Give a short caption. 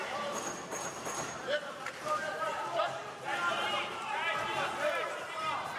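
Men's voices shouting from ringside, overlapping and rising and falling, with arena crowd noise under them.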